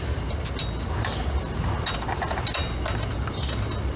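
Small metallic clicks and clinks as a new wheel stud is worked into its hole in the rear hub flange: about ten light, irregular ticks, the sharpest one about two-thirds of the way through.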